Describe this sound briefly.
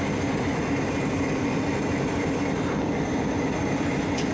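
Diesel locomotive running, heard inside its cab: a loud, steady drone with a constant low hum.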